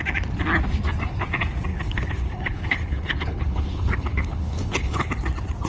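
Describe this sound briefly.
Backyard hens clucking and calling softly now and then while they forage, short scattered calls over a steady low background rumble.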